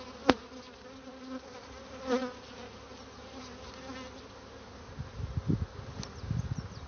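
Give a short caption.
Honeybees buzzing around an open hive.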